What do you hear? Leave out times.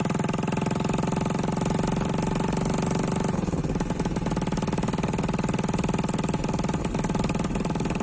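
Modified Bajaj CT 100 motorcycle's single-cylinder four-stroke engine running under way through an upright tractor-style exhaust stack. The note stays steady and loud.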